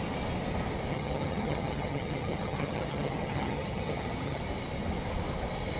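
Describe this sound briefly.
Container freight train rolling past close by, its wagon wheels running steadily on the rails.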